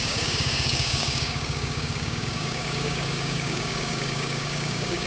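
Daihatsu car engine idling steadily under an open bonnet, running smooth with no odd or rough noises. A high hiss sits over it and stops about a second in.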